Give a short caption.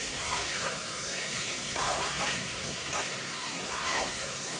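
Cucumber cubes and masala sizzling in a metal kadai while a spatula stirs them.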